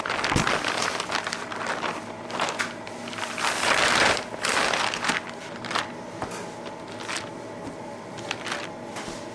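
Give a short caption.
Bakery kitchen work sounds.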